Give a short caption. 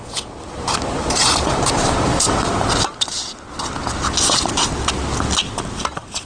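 Tennis rally on a hard court: many sharp pops of the ball struck off racket strings and bouncing on the court, over a steady background noise, with a few brief drop-outs where the recording cuts.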